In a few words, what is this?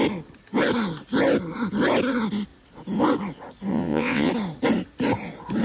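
animal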